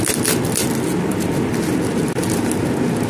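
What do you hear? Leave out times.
Foil bubble-wrap packaging crinkling and crackling as it is handled and unwrapped.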